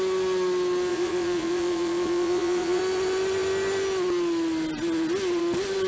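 Honda CBR600F inline-four engine running hard at high revs on track, with wind rush over an onboard camera. The engine note holds steady and sags slightly as the bike slows, then wavers briefly about five seconds in.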